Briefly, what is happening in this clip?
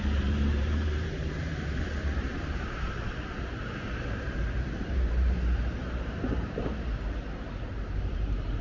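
Road traffic passing close by: cars and a van going past with a steady rumble of engines and tyre hiss.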